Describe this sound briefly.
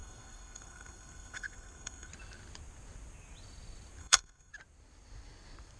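Low wind rumble and handling noise on the microphone.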